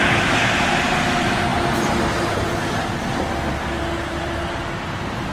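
Road traffic: a passing vehicle's noise fading away.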